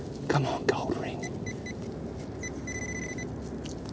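Handheld metal-detecting pinpointer probing wet mud, giving short high beeps that run together into a steady tone for about half a second and then pulse again: it is right over a buried metal target, a small lead pistol shot. A few faint scrapes of the probe in the mud come in the first second.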